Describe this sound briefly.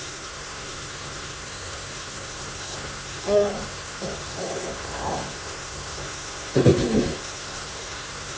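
Bathroom sink tap running steadily.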